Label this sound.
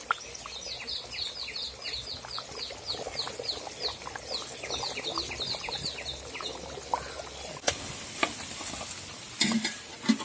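animal chirp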